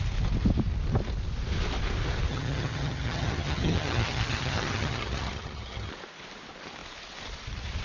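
Wind buffeting the microphone with a steady rushing hiss. It eases off about five and a half seconds in and picks up again near the end.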